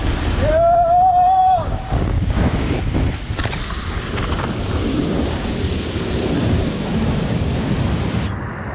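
Water rushing and a rider sliding down a fibreglass tornado water slide, heard as a steady loud rush of water and air on the camera's microphone. About half a second in, a single held shout lasts about a second.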